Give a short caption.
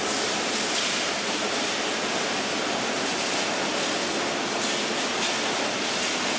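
Steady, loud din of running wire-processing machinery, a dense rapid clatter with a continuous mechanical rush beneath it, as wire is fed off a coil into the machines.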